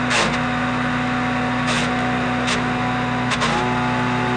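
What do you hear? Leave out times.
Predator 62323 wood chipper's single-cylinder gasoline engine running steadily at full throttle, with scattered sharp cracks as branches are chipped.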